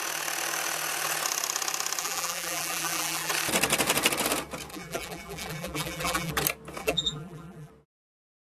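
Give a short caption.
Sewing machine stitching steadily with a low hum.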